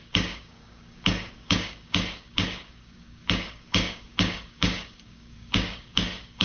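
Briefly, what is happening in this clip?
Small ball peen hammer striking hot steel on an anvil, drawing out a taper.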